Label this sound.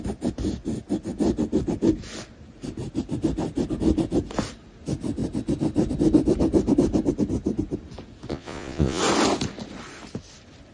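pencil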